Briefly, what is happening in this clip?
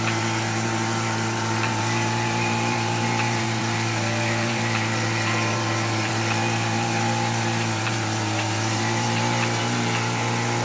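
A motorboat's engine running at a steady speed, a constant drone at one unchanging pitch.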